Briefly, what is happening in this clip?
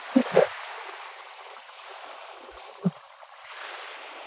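Sea water lapping and washing against the shore as a steady hiss that swells and eases.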